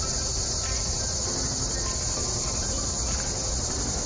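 A steady, high-pitched insect chorus droning without a break, with a low rumble underneath.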